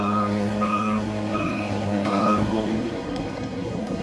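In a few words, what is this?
skidder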